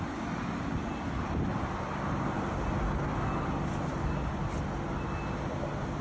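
Suzuki GSX-R1000R's inline-four engine idling steadily through twin aftermarket slip-on mufflers, with a brief louder burst about one and a half seconds in.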